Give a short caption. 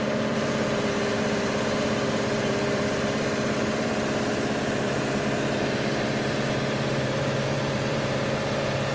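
Caterpillar 277C compact track loader's diesel engine running steadily, close up, while it pushes a front-mounted grader blade through sand.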